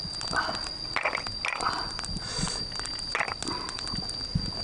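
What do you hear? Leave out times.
Irregular sharp clicks and knocks of snail shells being handled in a wicker basket and set on a stick grill over a wood fire, with a steady high whine behind them.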